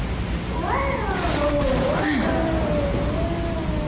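Drawn-out vocal sounds that slide up and then down in pitch, one held for about two seconds, with a shorter one near the end.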